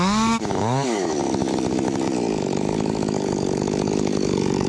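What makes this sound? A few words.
chainsaw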